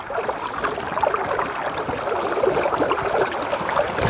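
River water gurgling and splashing lightly at the side of a boat, many small irregular splashes, with a slightly bigger splash near the end, as a trout is held in the current for release.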